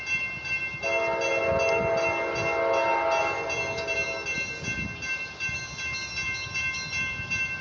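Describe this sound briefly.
Approaching Amtrak passenger train led by P42DC diesel locomotives.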